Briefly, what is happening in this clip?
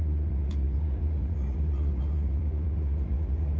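Inside a British Rail Class 170 Turbostar diesel multiple unit under way: the steady low rumble of its underfloor diesel engine and wheels on rail.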